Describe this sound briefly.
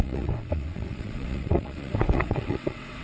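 Old Jeep's engine running and revving up and down under load, with knocks and clatter from the body as it jolts along.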